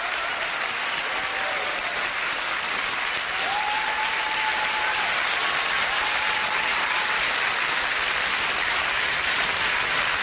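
Crowd applauding steadily, with a few faint drawn-out calls over it about three and a half and six and a half seconds in.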